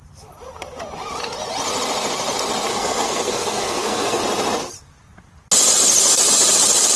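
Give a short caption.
Small electric RC rock crawler (Axial SCX10 II with a brushed 35-turn motor) crawling slowly over rocks: a low motor and gear whir with frequent clicks and knocks of tyres and chassis on stone.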